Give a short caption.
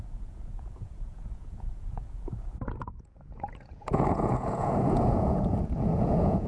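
Stream water heard underwater: a low, muffled rumble with faint clicks.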